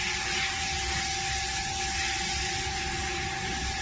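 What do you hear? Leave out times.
Twin-spindle CNC engraving router cutting acrylic sheet: a steady spindle whine over a constant hiss, unchanging throughout.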